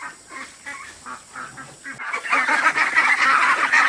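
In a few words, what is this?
poultry flock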